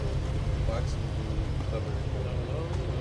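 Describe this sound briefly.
A large SUV's engine idling, a low steady rumble.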